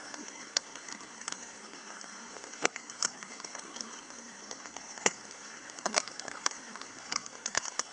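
Raindrops tapping on a hammock tarp overhead: scattered single taps that come thicker from about six seconds in.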